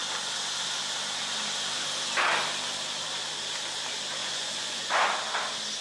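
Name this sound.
vehicle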